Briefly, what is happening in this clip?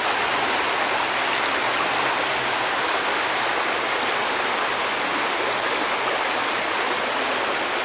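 River water rushing over rocks in shallow rapids.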